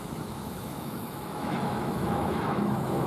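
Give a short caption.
Boeing 747-8F freighter's four GEnx-2B turbofans at takeoff thrust.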